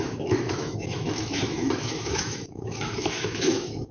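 Cardboard appliance box being opened by hand: the flaps are pulled up and the packaging rustles and scrapes in several bursts, with a few sharp clicks.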